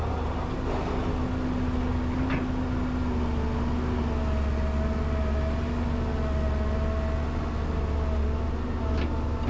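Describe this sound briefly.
A Caterpillar hydraulic excavator's diesel engine runs steadily under load with a deep hum, the pitch shifting as the machine works its hydraulics.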